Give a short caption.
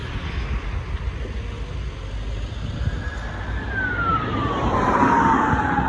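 Emergency vehicle siren passing along a road over traffic noise.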